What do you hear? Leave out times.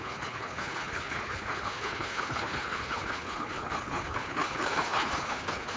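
Steady noise of a large railway-station hall.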